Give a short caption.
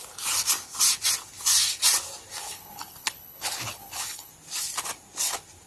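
A wad of tissue rubbed and scrubbed over a phone's freshly applied flexible screen protector, crinkling as it goes.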